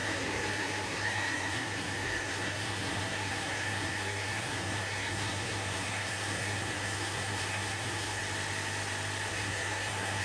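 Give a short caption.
Candy front-loading washing machine running through a wash.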